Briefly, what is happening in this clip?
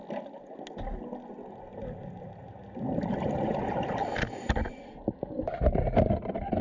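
Scuba diver breathing through a regulator underwater.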